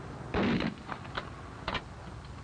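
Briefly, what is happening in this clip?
Gunfire at a rifle range.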